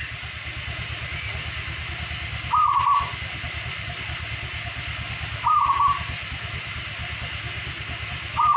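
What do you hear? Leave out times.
Zebra dove (perkutut) calling.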